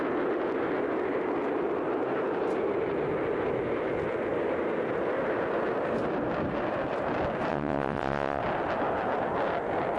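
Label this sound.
wind noise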